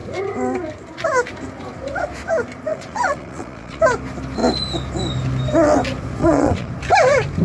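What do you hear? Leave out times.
Litter of 24-day-old Doberman puppies whimpering and whining: many short, high cries that bend up and down in pitch, coming one after another and sometimes overlapping.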